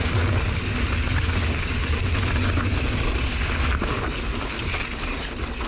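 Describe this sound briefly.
Wind rushing over the action camera's microphone with a heavy low rumble, together with a mountain bike's knobby tyres running over a dry, rocky dirt trail and the bike's scattered rattles and clicks over bumps on a fast descent.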